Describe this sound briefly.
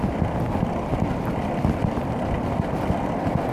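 Giant FastRoad Advanced 1 bike rolling along a concrete path, with steady wind and tyre noise at the handlebar-mounted camera.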